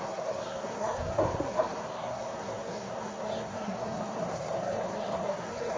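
Summer field ambience: a steady insect drone with a faint high pulsing chirr, and a few short falling bird chirps scattered through it.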